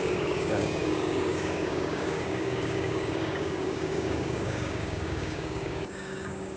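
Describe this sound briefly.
Street traffic noise.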